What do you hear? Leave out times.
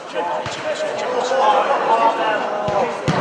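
A football being kicked on an indoor artificial-turf pitch.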